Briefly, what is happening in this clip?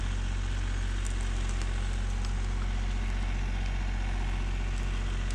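Bobcat compact tractor's diesel engine running steadily at close range.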